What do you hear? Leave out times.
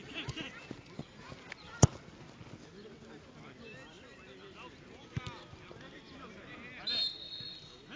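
Football match ambience: players' distant shouts and calls, with sharp ball kicks.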